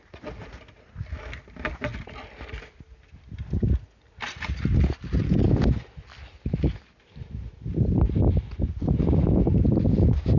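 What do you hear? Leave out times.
A person walking over dry ground and through weeds.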